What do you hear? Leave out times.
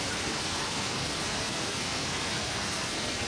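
Steady loud rushing noise.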